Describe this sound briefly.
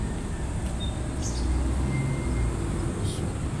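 Outdoor background noise: a steady low rumble with a faint hiss over it, and a couple of faint, brief high chirps.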